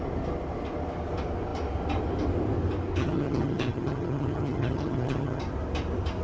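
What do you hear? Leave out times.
Tokyo Metro 7000-series electric train running at speed, heard from inside the car.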